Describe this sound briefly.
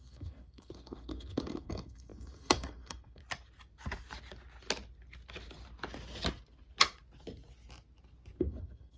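Hands unwrapping and opening a metal cookie tin: tearing and rustling of the wrapping and paper, with scattered sharp clicks and taps of the tin and its lid.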